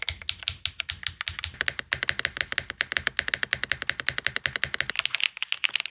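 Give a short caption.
Steady fast typing on a Chosfox Fox65 custom mechanical keyboard built all-foam, with an FR4 plate, gasket/top mount, Chosfox White Fox switches and Snowfrost PBT keycaps.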